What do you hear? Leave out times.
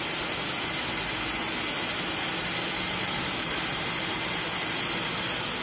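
A Hirung EL75LL CNC lathe running.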